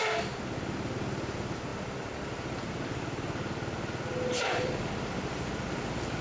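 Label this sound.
bus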